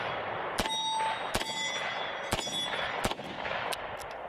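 Four .357 Magnum shots from a Rock Island Armory AL3.0 snub-nose revolver, spaced about three-quarters of a second to a second apart, with a brief ringing tone hanging after them, then a few faint clicks near the end.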